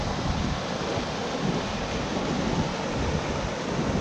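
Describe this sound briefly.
Small woodland stream rushing steadily over rocks and spilling through a beaver dam, with a low, uneven rumble of wind on the microphone.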